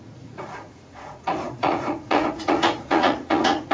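Focus wheel at the back of an old Fresnel studio spotlight being turned, moving the lamp mechanism: a click at first, then from about a second and a half in a run of short scraping clicks, three to four a second.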